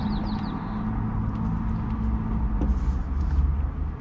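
Steady low rumble of a car engine idling. A bird chirps a quick run of descending notes near the start.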